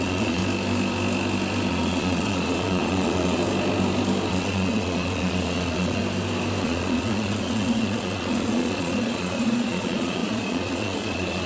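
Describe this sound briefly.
Damp-proof course injection pump running steadily, a constant hum with a thin high whine, pushing injection fluid through the tubes to probes set in the brickwork.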